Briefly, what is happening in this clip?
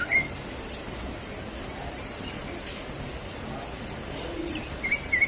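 Yellow-vented bulbul singing.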